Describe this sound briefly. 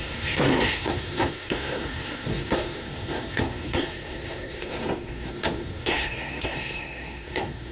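Crumbled chhana frying in ghee in a metal kadai with a steady sizzle, stirred with a metal spatula that scrapes and clacks against the pan.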